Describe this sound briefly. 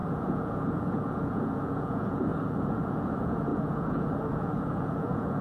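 R32 subway car running on elevated track: a steady rumble of wheels on rail, with occasional sharp clicks.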